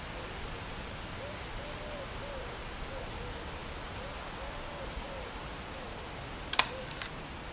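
A Leica M8.2 rangefinder's shutter firing about six and a half seconds in: one sharp click, then two quicker clicks right after. Soft, low, hooting bird calls repeat in short phrases against a steady outdoor hiss.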